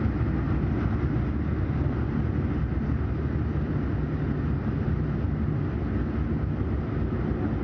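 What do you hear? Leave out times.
Fokker 50's twin Pratt & Whitney Canada PW125B turboprop engines running loud and steady, heard inside the passenger cabin as the airliner rolls on the runway for takeoff.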